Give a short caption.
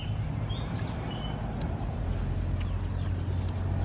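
A steady low hum in the background.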